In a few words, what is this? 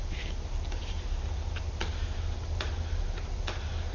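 squeegee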